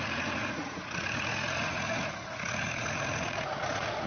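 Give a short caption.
Kubota compact tractor's diesel engine running under load as it pushes and grades soil with a front dozer blade.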